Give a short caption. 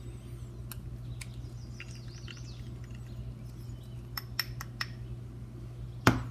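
Small plastic clicks and taps from handling a syringe of sealant at a basketball's inflation valve.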